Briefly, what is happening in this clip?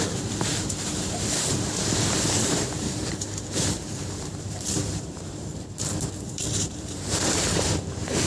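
Hands handling a handmade slip-joint folding knife: irregular rustling and scraping, with a few sharp clicks as the blade is folded shut against its spring.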